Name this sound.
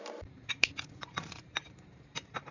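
cooking pot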